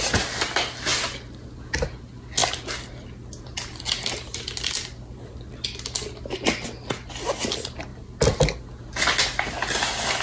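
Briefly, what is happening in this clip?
Crisp crunching and crackling of a person chewing powdery pressed chalk.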